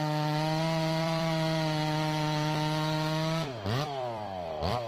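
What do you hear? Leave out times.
Chainsaw bucking a log into firewood lengths, the engine held at a steady full-throttle note while cutting.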